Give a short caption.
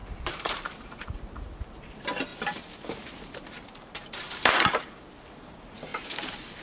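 Scrap debris, corrugated tin sheets among it, being cleared and tossed onto a pile.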